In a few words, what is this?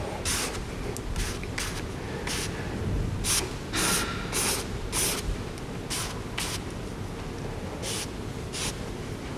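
paintbrush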